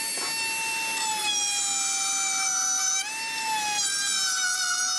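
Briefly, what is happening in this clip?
Cordless Dremel rotary tool running at high speed with a high-pitched whine, grinding hardened sealant out of a deep groove.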